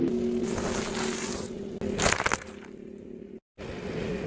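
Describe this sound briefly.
A car tyre rolling over and crushing plastic and metal objects: a string of crunches, cracks and crackles.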